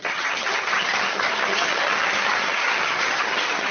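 An audience applauding: dense clapping that starts about a quarter of a second in and holds steady.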